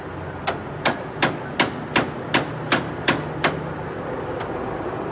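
Hammer driving a chisel into a door to force it open: nine sharp blows in quick, even succession, about three a second, that stop a little past halfway through.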